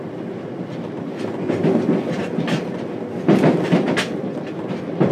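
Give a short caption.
Running sound inside the motor car of a JR Kyushu 303 series electric train: wheels clacking over rail joints over a steady rumble.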